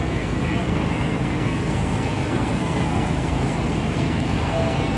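Small wooden harbour ferry's engine running at the pier with a steady low rumble, with wind on the microphone.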